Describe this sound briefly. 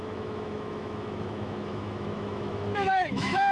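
Boat engine running at towing speed under a loud rush of wind and water spray.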